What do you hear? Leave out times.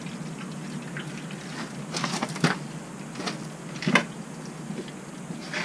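Used oil draining from a tractor's engine through a hose into a metal bucket: a steady trickle into the oil already in the bucket, with a few sharp drip ticks.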